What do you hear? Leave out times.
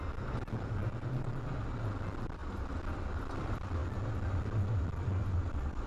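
Wind buffeting the microphone and road noise from a mobility scooter riding along a paved road: a loud, steady low rumble that swells and eases.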